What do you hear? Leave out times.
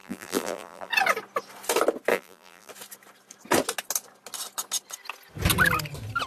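Chef's knife chopping onion and sausage on a cutting board: a series of irregular sharp taps as the blade hits the board, with quiet talking in between.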